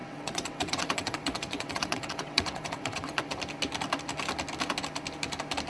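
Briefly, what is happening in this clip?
Fast typing on a slim computer keyboard.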